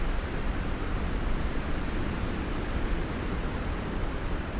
Lithuania, soundscape at the bunkers of lithuanian reistance partisans
there was huge lithuanian partisans resistance against soviets in 1944-1945. people built underground bunkers to hide from and to fight with occupants. windy day at the remains of such bunker
Panevėžio rajono savivaldybė, Panevėžio apskritis, Lietuva, March 2020